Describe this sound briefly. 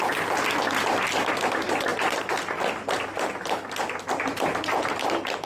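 Applause.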